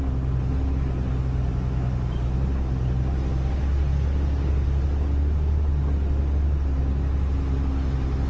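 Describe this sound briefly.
Truck's diesel engine droning steadily from inside the cab while driving, a deep rumble with a low hum that wavers in and out over the road noise.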